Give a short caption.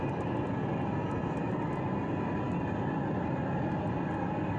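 Inside a car driving at highway speed: steady tyre and wind noise from the road, with a few faint ticks.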